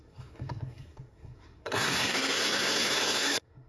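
A Recon electric mixer grinder's small steel jar grinds ginger and green chillies in one short run of about a second and a half. The motor's pitch rises as it spins up, then the run cuts off suddenly. A few light knocks come before it as the jar lid is pressed into place.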